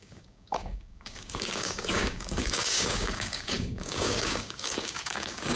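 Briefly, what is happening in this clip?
Glossy slime studded with small beads being squeezed, pressed and stretched by hand: dense runs of clicking and crackling pops, in bursts with a few short pauses between handfuls.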